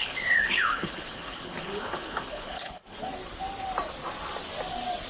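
Light clinks of steel bowls being set onto a metal steaming stand over boiling water, with a bird calling in the background: a quick chirp about half a second in and a run of short repeated calls in the second half.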